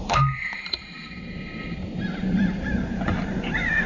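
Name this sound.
air rifle, crow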